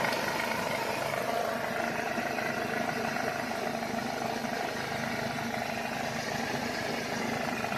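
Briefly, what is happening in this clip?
Mercedes W203's 2.0-litre M111.951 inline-four petrol engine running with the bonnet open.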